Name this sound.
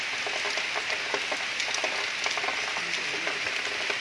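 rain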